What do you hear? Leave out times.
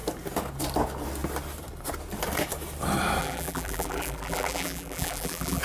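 Cardboard carton being handled and its flaps pulled open: irregular scraping and rustling of cardboard, with a few sharp taps.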